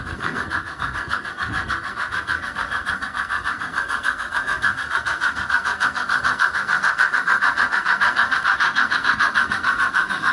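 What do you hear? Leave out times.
HO-scale model train running on its track: a steady whirring of the locomotive's small motor and gearing.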